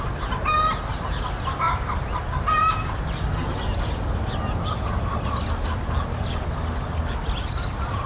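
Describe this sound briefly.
Chickens clucking in short calls, on and off, over a steady low background rumble.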